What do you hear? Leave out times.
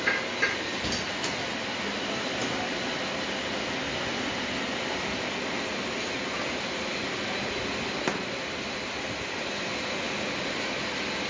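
Steady workshop machinery hum.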